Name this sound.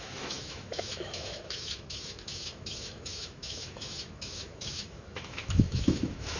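spray can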